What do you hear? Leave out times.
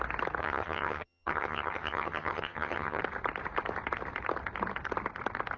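Audience applauding, a dense patter of many hands clapping.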